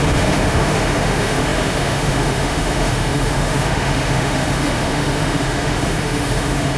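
Steady low mechanical hum under an even hiss, unchanging throughout.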